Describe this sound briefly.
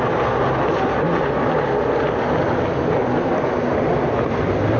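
Engines of several racing jet skis running at speed, a loud, steady drone.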